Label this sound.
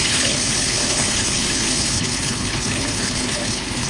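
frying pan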